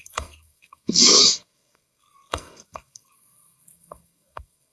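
A person's short breathy sound about a second in, with a few sharp clicks before and after it and near silence between.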